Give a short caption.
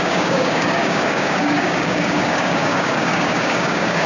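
Claypot chicken hot pot sizzling on its tabletop burner: a steady hiss with fine crackle.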